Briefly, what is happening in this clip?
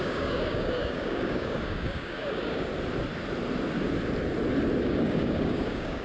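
Ocean surf breaking and washing up a sandy beach, swelling and easing, with wind buffeting the microphone.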